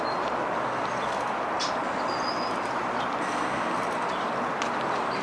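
Steady outdoor waterfront background noise, with a few faint short bird chirps.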